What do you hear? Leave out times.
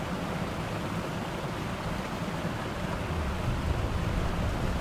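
Small garden cascade of water spilling over rock ledges into a shallow rocky stream, a steady even splashing and rushing.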